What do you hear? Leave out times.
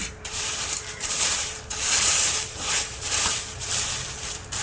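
Crisp fried corn flakes (makyacha chivda) rustling and crunching as a hand tosses them in a metal bowl, in uneven waves.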